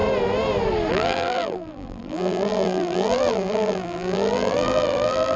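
Racing quadcopter's motors and propellers whining, the pitch rising and falling constantly with the throttle. A little over one and a half seconds in, the whine drops off sharply for about half a second, then climbs back.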